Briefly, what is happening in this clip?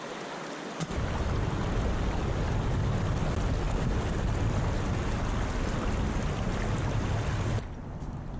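Creek water running and splashing.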